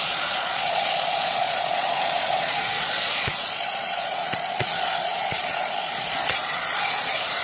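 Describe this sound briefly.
Hot-air brush (3-in-1 hair dryer, straightener and volumizer) running on its medium setting.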